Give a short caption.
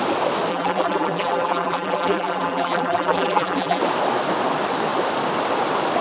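Mountain stream water flowing steadily, a constant even rush.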